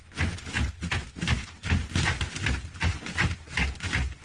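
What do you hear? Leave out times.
A hand digging tool chopping and scraping into a packed-earth wall in a run of short strokes.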